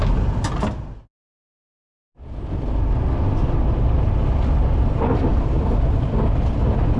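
Steady low rumble of a fishing boat's engine and wind on the water, cut to dead silence for about a second around a second in. A single sharp click near the end.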